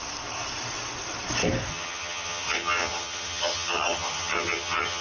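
Marinated chicken pieces sizzling in a hinged double-sided frying pan over a low gas flame. A utensil clicks and scrapes against the pan several times in the second half as the pieces are turned.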